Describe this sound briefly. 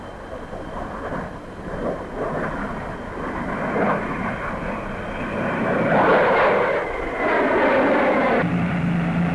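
Avro 707 delta-wing jet, with its single Rolls-Royce Derwent turbojet, flying past.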